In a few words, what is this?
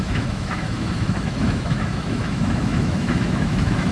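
steam locomotive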